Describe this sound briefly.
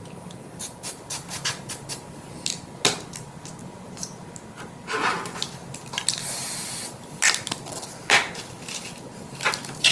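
Painter's tape being peeled off a clear plastic RC truck body shell.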